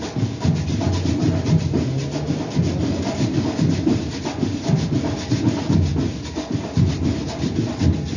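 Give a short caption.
Marching band percussion playing a fast, steady beat, loud and dense with many closely spaced drum hits.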